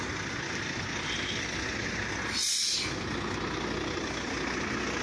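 Diesel truck engine idling, with a short, sharp hiss of released compressed air from a truck's air system about two and a half seconds in.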